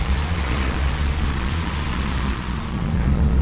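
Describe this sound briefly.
Road traffic on a rain-wet street.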